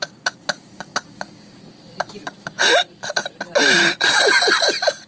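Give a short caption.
A quick series of sharp clicks and knocks.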